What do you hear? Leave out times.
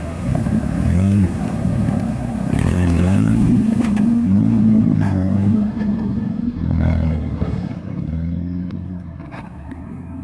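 Jeep Wrangler YJ's 2.5-litre four-cylinder engine revving up and down repeatedly in short rises and falls under off-road load.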